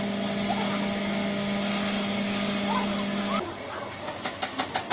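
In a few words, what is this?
hum and taps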